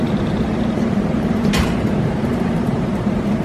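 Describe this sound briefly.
Wire pet-pen panels clicking and rattling irregularly as a kitten climbs the mesh with its claws, a handful of sharp metallic clicks over a steady low hum.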